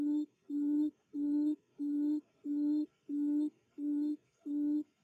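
A quail's low hooting call, repeated evenly at about three hoots every two seconds, stopping about five seconds in. Soft chirping bird calls follow near the end.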